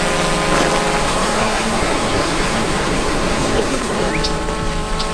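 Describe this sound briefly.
DJI Mavic 2 Zoom quadcopter drone in flight, its propellers giving a steady buzzing hum made of many tones at once.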